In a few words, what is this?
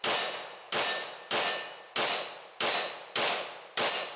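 pistol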